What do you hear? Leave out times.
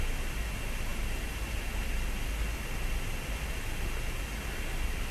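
Steady hiss with a low hum and a faint constant high whine: the background noise of a voice-over recording. No sound of the cloth rubbing comes through.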